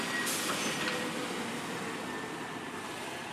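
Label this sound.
truck engine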